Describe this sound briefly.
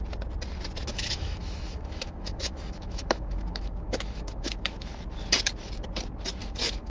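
Gloved hand scraping and pressing wet cement against the pipe form and mould of a cement stove casting: irregular scrapes and small clicks over a low hum.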